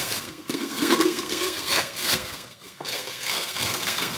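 Packing paper rustling and crumpling in irregular bursts as glass storage jars are unwrapped.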